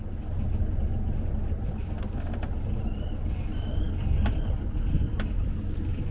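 A small sailboat's engine running steadily as a low rumble while the boat motors out under bare mast. A few faint clicks and brief high whistles sound around the middle.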